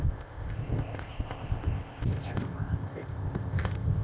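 Football strikes during goalkeeper drills: a few sharp thuds of the ball being kicked and caught in goalkeeper gloves, one right at the start, two a little after two seconds and one near the end, with voices in the background.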